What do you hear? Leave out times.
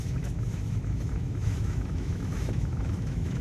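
Low, steady rumble of a car's engine and tyres on a wet road, heard from inside the cabin while driving, with a few faint ticks.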